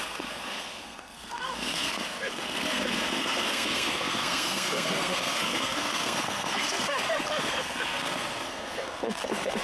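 Plastic sled sliding down a snowy slope with two riders: a rushing hiss of snow under the sled that builds about one and a half seconds in, is loudest midway and fades as the sled slows to a stop. A few short voice sounds come over it near the end.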